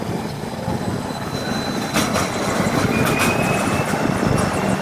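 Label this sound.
street traffic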